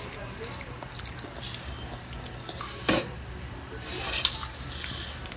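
A child eating pancake: soft chewing and small clicks of a metal fork against a plate, with one louder knock about three seconds in.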